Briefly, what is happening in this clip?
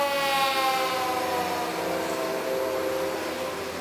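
A mechanical fire siren winding down, its pitch falling slowly and steadily.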